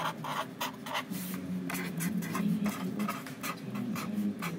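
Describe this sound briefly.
Pen writing by hand on a sheet of paper: quick scratchy strokes in short runs with brief pauses between words, as a line of text is written out.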